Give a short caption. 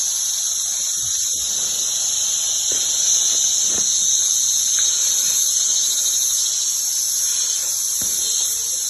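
Dense chorus of rainforest insects.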